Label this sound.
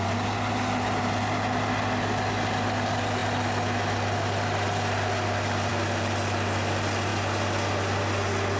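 diesel engine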